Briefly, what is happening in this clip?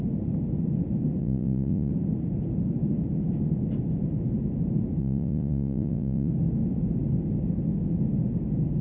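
Steady cabin rumble of a Spirit Airlines Airbus jet taxiing, its turbofan engines running at low, even power, heard from a window seat inside the cabin.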